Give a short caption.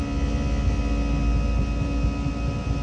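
Airliner's jet engines running at takeoff power with a steady whine, over the low rumble and irregular bumps of the wheels rolling on the runway, heard inside the cabin.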